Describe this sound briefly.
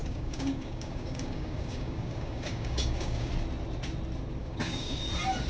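Scania N280UD bus's compressed-biogas engine running at low revs while the bus pulls up and stands at a stop, heard inside the lower deck, with rattles and clicks from the bodywork.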